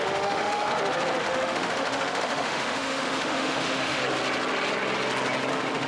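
Small two-bladed helicopter flying low overhead: rapid rotor beating over a steady engine whine, a few tones sliding slightly in pitch, easing a little near the end as it moves off.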